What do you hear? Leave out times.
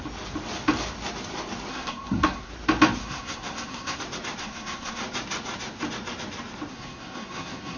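Paintbrush bristles scrubbing across stretched canvas.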